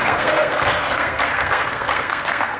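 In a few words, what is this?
applause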